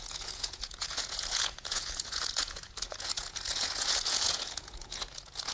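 Small clear plastic bag crinkling in the hands as a lavalier microphone is worked out of it: irregular crackles with a sharper snap or two.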